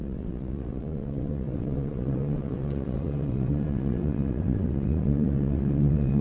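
A low, steady rumbling drone with a deep hum, slowly growing louder.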